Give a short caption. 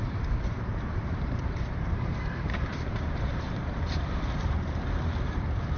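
City street traffic: a steady wash of passing vehicles.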